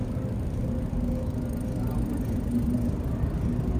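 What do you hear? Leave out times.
Steady low rumble of a bicycle rolling over a concrete alley, with wind buffeting the microphone.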